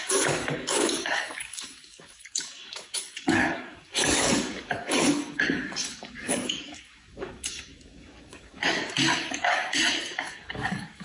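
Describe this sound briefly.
Noodles being slurped and chewed by two people: wet sucking and smacking sounds in irregular bursts, with several louder slurps.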